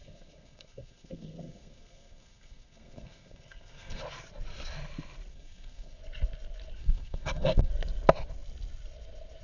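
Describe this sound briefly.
Muffled underwater sound recorded by a camera held underwater: water movement and soft, scattered knocks from handling.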